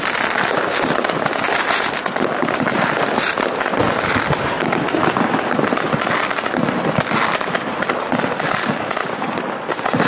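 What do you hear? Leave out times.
Roman candle firework firing shot after shot, gold-tailed stars shooting upward, with a rapid, unbroken run of pops and crackling.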